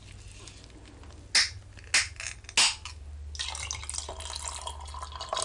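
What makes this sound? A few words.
pouring drink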